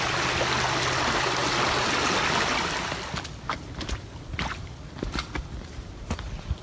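A small rocky forest stream running, a steady rush of water that cuts off suddenly about three seconds in. A scatter of faint, sharp ticks and snaps follows.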